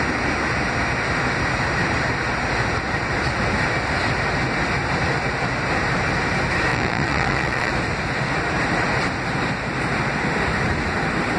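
Steady running noise of an R68A subway car at speed, heard from inside the car: an even rumble of wheels on rail.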